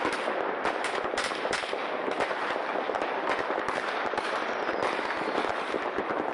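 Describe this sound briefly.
Many fireworks rockets and firecrackers going off at once, a dense, unbroken crackle of overlapping bangs, with a few louder bangs standing out.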